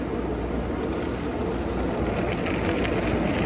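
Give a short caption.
Automatic car wash heard from inside the car: a steady rush of water spray and wash machinery running against the body and windows, muffled by the cabin.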